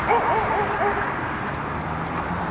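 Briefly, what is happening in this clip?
Steady outdoor background noise.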